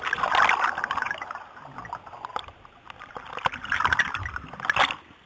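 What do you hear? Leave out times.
Water rushing, splashing and gurgling around a helicopter escape-training cabin as it is submerged, with knocks and bumps.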